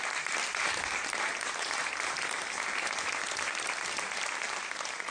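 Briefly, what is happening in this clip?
Audience applauding.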